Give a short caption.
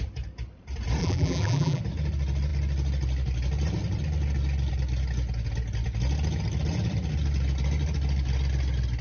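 Monster-truck ride truck's engine running loud under way, its note shifting up and down a few times as it drives.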